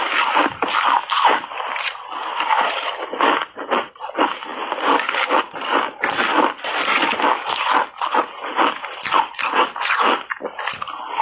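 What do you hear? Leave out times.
Close-miked crunching and chewing of frozen mixed-berry ice dusted with matcha powder: a dense, steady run of crackly bites and cracks.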